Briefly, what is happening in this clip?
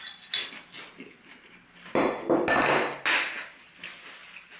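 A metal fork clinking and scraping on a small plate during salad eating, with short clicks throughout.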